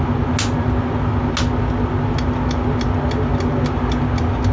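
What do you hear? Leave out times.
Rotring Tikky mechanical pencil clicked by hand.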